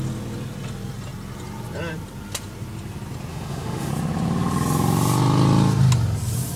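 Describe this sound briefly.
Porsche Panamera S's 4.8-litre V8 heard from inside the cabin as the car pulls away and accelerates.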